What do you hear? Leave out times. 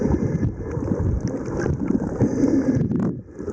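Sea wind and surf on the microphone.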